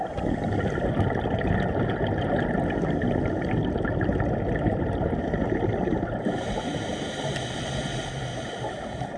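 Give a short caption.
Underwater sound of a scuba diver breathing through a regulator, heard through the camera housing.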